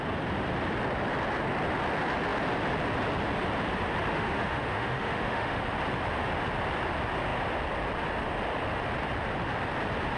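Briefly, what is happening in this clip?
Helicopter noise.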